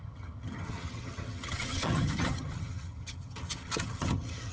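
Rummaging through cardboard and discarded store display pieces: a rustle with a sharp knock about two seconds in and a few quick clicks and knocks near the end.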